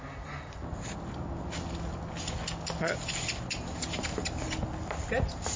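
Irregular hoof clops of a miniature horse stepping on pavement as she is led, over a steady low hum.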